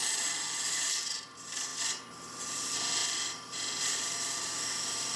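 Point tool cutting a spinning wooden tenon on a wood lathe, a steady high hissing scrape. It breaks off briefly three times in the first two-thirds as the tool comes off the wood.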